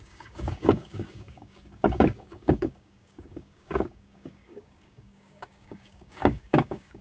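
Scattered clicks and knocks as hands work at a car's gear shift lever and console trim, taking the shifter apart by hand. The strikes come in small clusters, busiest around two seconds in and again near the end.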